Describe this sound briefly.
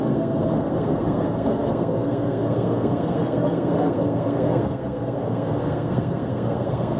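Steady in-cabin road noise of a Chevrolet Cavalier cruising on a snow-covered highway: its tyres running over the snowy road, with the engine humming underneath.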